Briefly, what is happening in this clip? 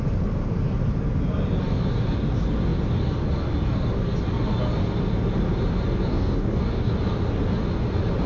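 CTA Yellow Line rapid-transit train running along the line, a steady rumble of wheels on rail heard from inside the car.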